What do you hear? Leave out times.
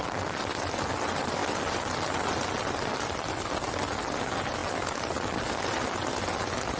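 Steady rain falling on open water: a dense, even patter of drops hitting the surface.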